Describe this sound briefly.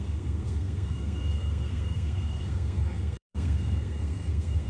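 Steady low rumble of a diesel-hauled passenger train standing at the platform, its locomotive idling.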